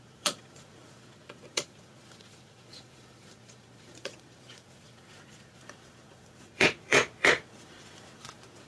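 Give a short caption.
Scattered light metallic clicks and taps of a pick and screwdriver working against the parts inside a lathe turret tailstock housing.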